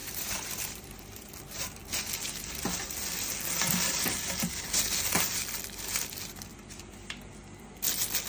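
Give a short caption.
Clear plastic bags wrapped around 3-inch firework display shells crinkling and rustling in irregular bursts as the shells are handled in their rack.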